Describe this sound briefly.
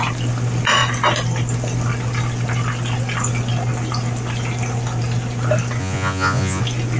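Salmon shallow-frying in hot oil in a skillet: a steady sizzle with many small scattered pops.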